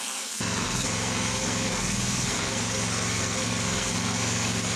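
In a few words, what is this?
small engine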